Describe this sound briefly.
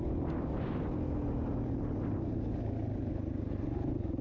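Vehicle engines running, their pitch rising and falling again and again as the revs change.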